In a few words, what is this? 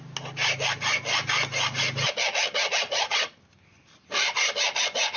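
hand file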